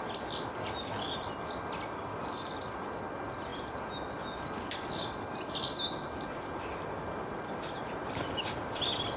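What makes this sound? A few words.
songbird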